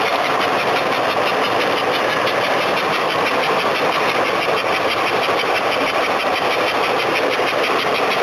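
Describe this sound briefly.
S gauge model trains, among them a custom-built NYC 4-8-2 Mohawk steam locomotive, running on the layout: a steady, loud running noise of motors and wheels on the track.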